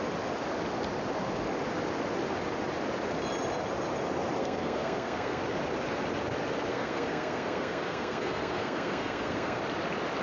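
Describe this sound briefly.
Mountain river pouring over a low rocky cascade: a steady rush of white water.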